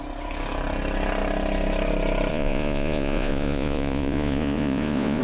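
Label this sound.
engine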